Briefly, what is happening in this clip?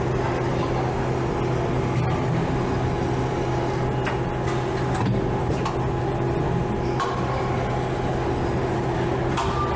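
Automated assembly-line machinery on an electric-drive-motor station: a steady hum with a faint high whine in two stretches, and scattered clicks and clunks.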